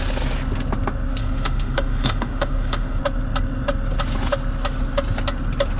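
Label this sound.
turn signal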